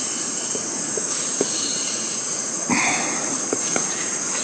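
Rainforest insect chorus: a steady, high-pitched continuous drone of many insects, with a few faint ticks.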